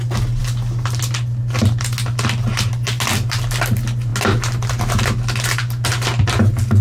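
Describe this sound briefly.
Plastic bags crinkling and rustling as they are handled and pulled open to unwrap a packaged graded card. The crackles are faint and scattered.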